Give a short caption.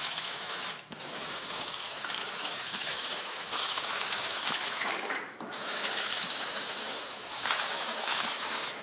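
Aerosol spray-paint can hissing, first in many short bursts.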